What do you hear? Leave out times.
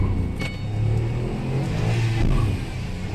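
Ford Ka 1.0 three-cylinder engine and road noise at highway speed, heard from inside the cabin.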